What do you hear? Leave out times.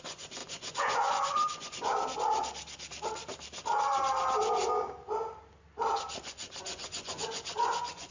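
Sandpaper rubbed back and forth by hand over the copper contact of a motorcycle gear position indicator switch, smoothing a deep wear groove.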